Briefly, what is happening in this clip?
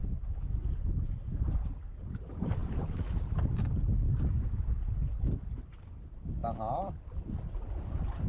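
Wind buffeting the microphone in uneven gusts over open sea, with waves washing against the side of a small fishing boat.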